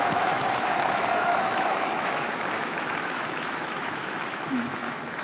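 Audience applauding, slowly dying away.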